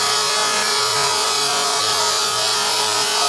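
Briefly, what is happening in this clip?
Shapeoko 3 CNC router's spindle running steadily with a high whine as its engraving bit carves lettering into a wooden board.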